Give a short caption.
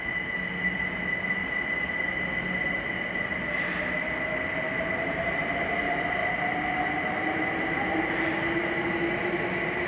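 Class 378 Electrostar electric multiple unit pulling away from a station over continuous rail noise, with a steady high-pitched tone throughout.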